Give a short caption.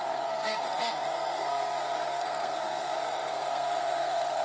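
Small nitro glow engine (R36) of a Hyper 7 RC buggy idling steadily while warming up, a high, buzzing whine like a small power tool.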